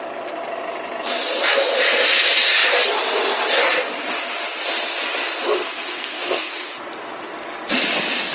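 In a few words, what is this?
air blow gun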